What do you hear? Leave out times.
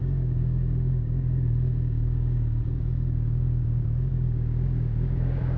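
Honda CB1000R's inline-four engine running steadily as the bike is ridden.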